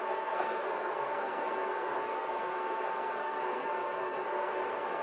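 Steady machine hum with a constant high whine that does not change.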